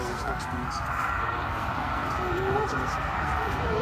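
Indistinct voices of people talking in the background, over a steady distant drone that slowly grows louder.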